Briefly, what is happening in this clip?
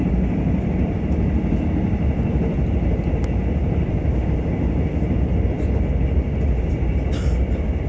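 Mugunghwa-ho passenger train running along the track: a steady low rumble of wheels and carriage, with a few faint clicks along the way.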